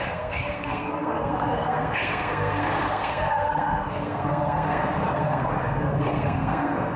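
A person eating noodles by hand close to the microphone: chewing and small clicks of food and fingers, loudest about three and a half seconds in as a handful goes into the mouth. Under it runs a steady background rumble.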